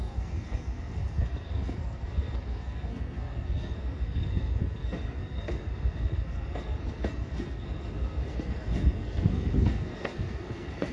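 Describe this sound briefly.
Amtrak Northeast Regional train's Amfleet passenger cars rolling past and pulling away, wheels clattering steadily over rail joints and switches, with a faint high wheel squeal.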